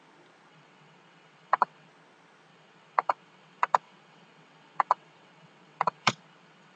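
Computer mouse button clicking in quick double clicks, five times over about four and a half seconds, the last group the loudest, over faint background hiss.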